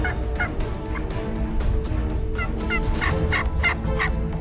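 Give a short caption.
Osceola wild turkeys gobbling and calling.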